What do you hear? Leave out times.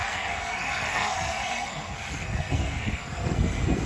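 LNER A4 Pacific steam locomotive Sir Nigel Gresley working slowly, with a heavy low rumble from its exhaust and hissing steam.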